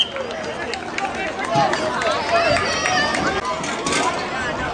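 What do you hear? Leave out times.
Spectators shouting during a football play.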